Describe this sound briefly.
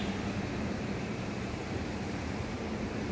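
A steady low mechanical hum from a running motor, under a constant rushing noise.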